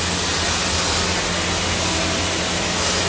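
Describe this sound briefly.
Handheld hair dryer running steadily, a constant rush of blown air over a low motor hum, as the hair is dried straight over a round brush.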